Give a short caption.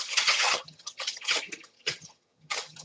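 Wrapper of a pack of hockey trading cards crinkling as it is torn open.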